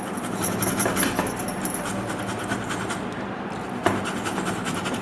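A tomato half being grated by hand on a metal box grater with a plastic frame: a quick run of repeated scraping strokes, with one sharper knock about three and a half seconds in.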